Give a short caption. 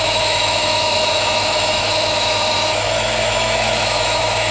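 Parkside combination bench grinder and belt sander running steadily while a worn drill bit is ground against the sanding belt to sharpen its tip, steel rasping on the abrasive belt.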